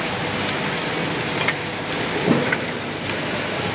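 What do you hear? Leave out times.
Ice cream sandwich production line running.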